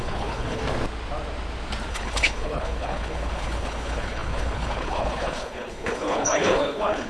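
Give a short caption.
Indistinct voices and chatter over a low, steady rumble.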